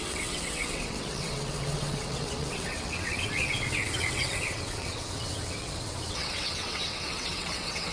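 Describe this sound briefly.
Many short, high chirps repeating close together, the begging calls of Japanese white-eye nestlings with gapes open toward the parent at the nest.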